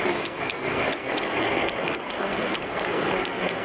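Crowd chatter in a large hall over a G-scale model train rolling along the track, its wheels clicking over the rail joints about twice a second.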